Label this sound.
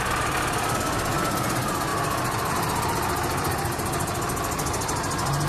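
siren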